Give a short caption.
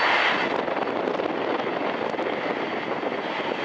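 Jet airliner engines running as a twin-engine airliner touches down and rolls out on the runway: a steady rushing noise with a thin high whine.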